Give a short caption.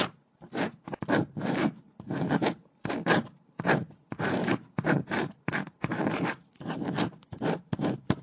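Pen writing on paper.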